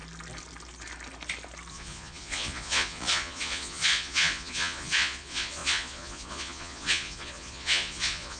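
Chicken afritada's thick tomato sauce simmering in a pan, bubbling with irregular wet pops that come thickest in the middle, over a steady low hum.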